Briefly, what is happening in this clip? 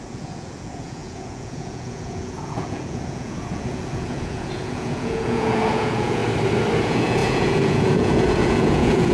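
JR 107-series electric multiple unit, six cars, arriving at a station platform.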